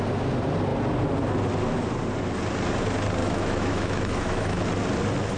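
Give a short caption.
AgustaWestland AW139 search-and-rescue helicopter hovering close overhead, its rotors and turbine engines making a loud, steady noise.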